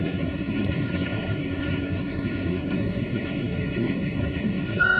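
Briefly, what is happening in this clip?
A CFR class 060-DA (LDE2100) diesel-electric locomotive hauling a freight train, its engine and wagons growing louder as it comes closer.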